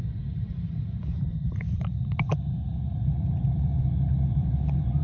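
Loud steady low underwater rumble picked up by a camera submerged in the tank, growing a little louder about four seconds in, with a few short sharp clicks about one and a half to two and a half seconds in.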